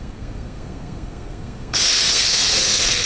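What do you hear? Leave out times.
Motion-activated sprinkler firing.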